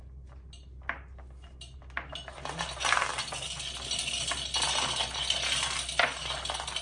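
Steel chain of a manual chain hoist clinking as the hand chain is pulled. A few separate clinks at first, then a continuous metallic rattle from about two seconds in, with one sharper clank near the end, over a low steady hum.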